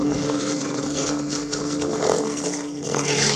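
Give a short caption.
A steady low hum under a high hiss.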